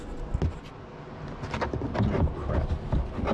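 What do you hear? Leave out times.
Handling knocks on a cardboard-covered workbench.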